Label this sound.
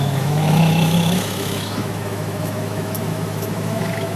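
car engine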